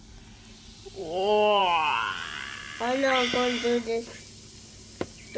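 A person's wordless vocal exclamations: a drawn-out 'oooh' that rises and then falls in pitch about one and a half seconds in, followed by a second held, wavering call. A small click comes near the end.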